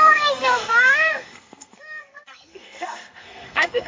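A young child's high-pitched wordless vocalising: one sliding, wavering call lasting about a second and a half, then a brief second call about two seconds in.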